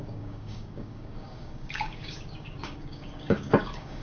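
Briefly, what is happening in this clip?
Glassware and dishes being handled.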